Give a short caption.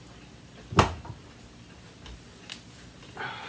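Footsteps and handling knocks on a carpeted floor.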